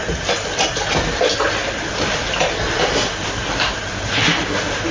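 Pan of chicken legs in tomato sauce on the hob, faintly sizzling, with irregular small pops and ticks and a brief swell of hiss near the end.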